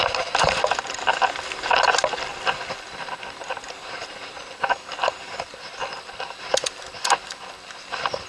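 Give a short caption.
Irregular clicking and rattling of a helmet-mounted camera and its mount, jolted by a bumpy dirt trail.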